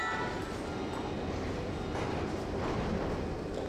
berlin: u-bahnhof schönleinstraße - the city, the country & me: sweeper, train pulling into subway station, announcement
7 April 2009